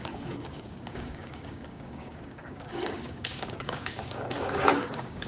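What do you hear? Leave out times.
Irregular taps, clicks and rustles of craft materials being handled on a tabletop: paper, a card board and wire being moved and worked.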